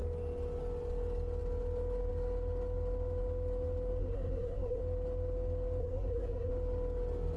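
Takeuchi compact track loader running at working throttle with its Shearex drum mulcher head spinning free and not yet in the wood. The sound is a steady, loud high whine over a low engine drone.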